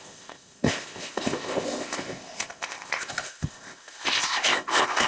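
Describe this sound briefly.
Clear plastic packaging crinkling and rustling in irregular bursts with small clicks as an item is handled and unwrapped by hand.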